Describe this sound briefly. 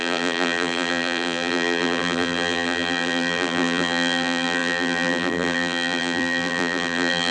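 Coal cars of a long freight train rolling past: steel wheels rumbling and clacking on the rail, with a thin steady high wheel squeal over the top.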